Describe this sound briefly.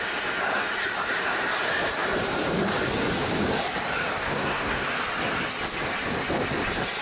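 Pressure-washer jet spraying water against a tractor's metal rear hitch.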